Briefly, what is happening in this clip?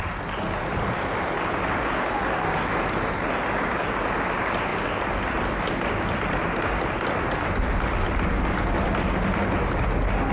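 Audience in a concert hall applauding. The last of the orchestra's final chord fades out.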